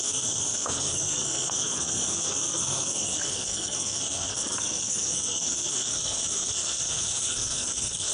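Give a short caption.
A steady, high-pitched drone of cicadas buzzing in the summer heat, with a few soft knocks and scuffs of footsteps on the dirt path.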